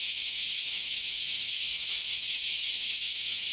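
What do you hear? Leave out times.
A loud, steady high-pitched hiss that does not change in level.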